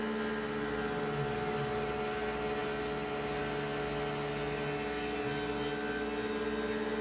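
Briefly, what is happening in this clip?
Tormach PCNC 1100 CNC mill's spindle driving an endmill through aluminium while decking off leftover stock in an adaptive roughing pass. It makes a steady machine whine of several held tones.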